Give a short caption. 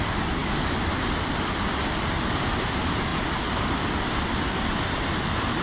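Water rushing and splashing over rocks in a waterfall and stream.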